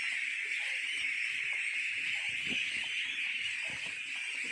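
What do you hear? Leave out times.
A flock of hundreds of 18-day-old goslings peeping together in a dense, steady, high-pitched chorus: hungry goslings calling impatiently while they wait to be fed.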